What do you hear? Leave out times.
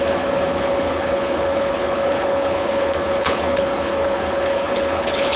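DC TIG welding with a Lincoln Square Wave 205: a steady hiss under a constant hum.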